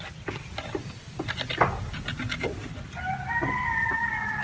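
Sharp clicks and taps of a metal tool prying at the plastic caps of oil jugs. About three seconds in, a rooster crows once, a long call that falls slightly in pitch at its end.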